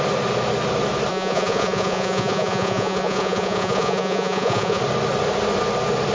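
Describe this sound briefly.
EMD GP38 diesel-electric locomotives, two-stroke V16 engines, working hard as they drag a freight train slowly up a steep grade. A steady, heavy engine drone with a low pulsing beat and sustained tones on top.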